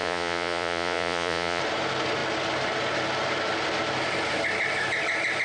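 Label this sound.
lathe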